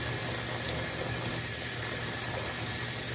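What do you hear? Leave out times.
Water jetting into a top-loading washing machine's tub onto foamy suds.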